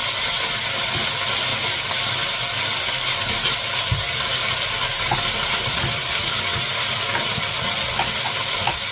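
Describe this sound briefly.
Gulas (eel-shaped surimi) sizzling steadily in a hot frying pan.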